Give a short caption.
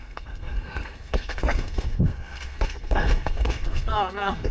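Irregular thumps of people bouncing barefoot on a trampoline mat and hitting a large inflatable ball back and forth.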